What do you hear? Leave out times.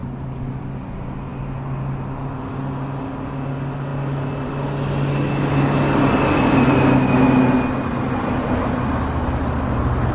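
Outdoor ambience with a steady low engine hum.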